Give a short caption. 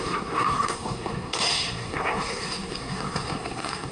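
Soft handling noises as a towel-wrapped rubber ice bag is pressed against an ankle: cloth rustling and crunchy shifting of ice inside the bag.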